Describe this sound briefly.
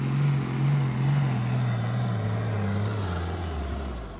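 International Harvester 1066 Turbo tractor's turbocharged six-cylinder diesel running flat out as it pulls a weight-transfer sled.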